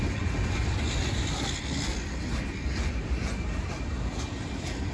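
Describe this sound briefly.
Mixed freight cars (boxcars, tank cars and autoracks) rolling past close by: a steady low rumble of steel wheels on rail, with a thin, high, steady wheel squeal held over it.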